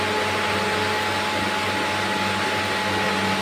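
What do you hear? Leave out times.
Tour boat's engine running steadily, heard from inside the cabin: an even low hum with a faint, steady higher tone above it.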